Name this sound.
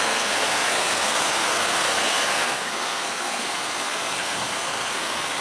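water, engine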